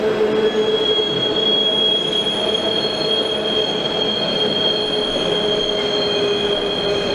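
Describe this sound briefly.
The Train Jaune, an electric metre-gauge mountain train, running past with a steady hum.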